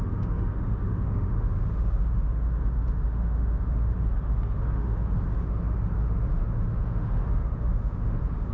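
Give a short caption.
Audi A1 1.6 TDI four-cylinder diesel hatchback cruising at steady expressway speed, heard from inside the cabin. A steady low rumble of engine, tyres and road, with no revving or gear changes.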